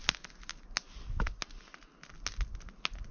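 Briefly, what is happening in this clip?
Small wood campfire crackling, with sharp irregular snaps and pops throughout.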